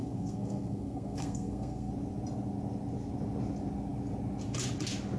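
A few faint taps and knocks of food and utensils being handled at a kitchen counter, two close together near the end, over a steady low hum.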